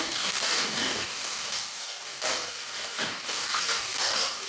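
Cardboard packaging and a plastic bag rustling and crinkling as they are handled, in several short bursts.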